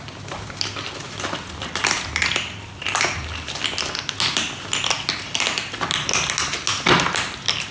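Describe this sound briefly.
Several 40-day-old kittens crunching dry kibble, a quick irregular run of small crunches and clicks. They are newly weaned onto dry food.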